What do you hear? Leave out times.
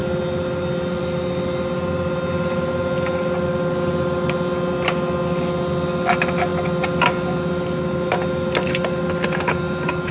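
Scattered metal clicks and knocks from hand tools and a truck starter motor being worked loose and fitted, in two clusters, over a steady hum.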